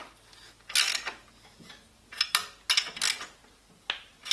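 A ratchet wrench on an extension clicking in short strokes, several bursts about a second apart, as the exhaust header flange nuts are tightened a little at a time on each side.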